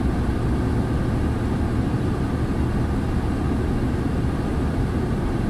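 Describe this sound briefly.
Heavy truck's diesel engine running steadily under way, with tyre and road noise from a snow-covered motorway, heard from inside the cab.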